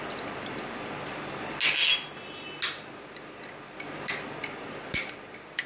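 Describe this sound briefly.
Metal spoon stirring thinned yogurt in a small glass bowl.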